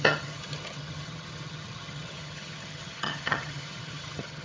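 Onions frying in hot oil in an aluminium pan, sizzling steadily as ground tomato goes in, with a low steady hum underneath. A wooden spatula knocks against the pan once near the start and twice more about three seconds in.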